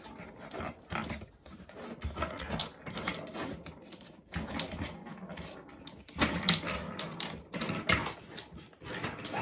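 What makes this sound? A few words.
ball-track toy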